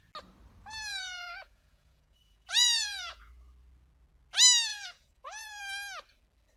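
A kitten meowing four times, high-pitched cries that fall in pitch at the end, the third the loudest.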